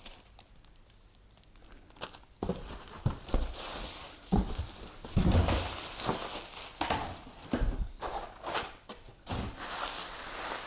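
Bubble wrap and plastic parts bags crinkling and rustling as a cardboard box is unpacked by hand, with a few dull thuds of the box being moved about four to five seconds in.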